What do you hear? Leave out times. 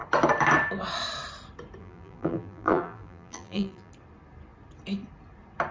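Ceramic bowls and chopsticks clinking and knocking against each other and the wooden table.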